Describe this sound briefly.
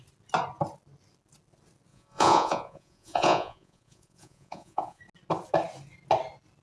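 A hand squeezing and mixing grated carrot with powder into a dough in a white bowl: irregular scrapes and knocks of fingers against the bowl.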